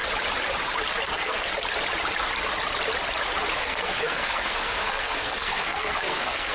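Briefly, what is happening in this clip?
Steady hiss with faint crackling, like a running stream, unchanging throughout.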